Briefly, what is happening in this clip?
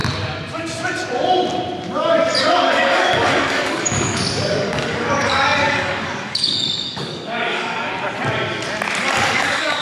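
Basketball being dribbled and bounced on a hardwood gym floor during play, over players' and onlookers' voices calling out throughout. It all echoes in the large gymnasium.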